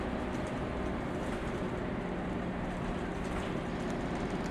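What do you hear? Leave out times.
Volvo B10BLE Wright Renown single-decker bus heard from inside the saloon while under way: its diesel engine and drivetrain run with a steady whine, the 'hoover' sound, over road noise. The whine's pitch shifts a few times as the bus changes speed, and light rattles come through now and then.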